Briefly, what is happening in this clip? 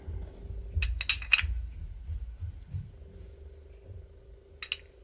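Light metallic clicks and clinks of small metal window-handle parts being handled and set down, in two short clusters.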